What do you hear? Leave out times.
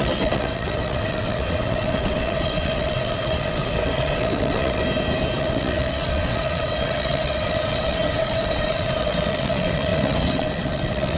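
Empty covered hopper cars of a long potash train rolling past on jointless track: a steady rumble and rush of wheels on rail, with a steady high-pitched whine held throughout.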